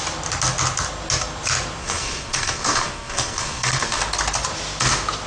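Computer keyboard typing: irregular key clicks as a line of text is typed, with one louder keystroke about five seconds in.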